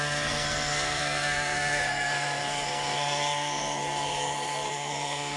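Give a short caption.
Radio-controlled scale model Bell 47 helicopter in flight, its engine and rotor running at a steady pitch.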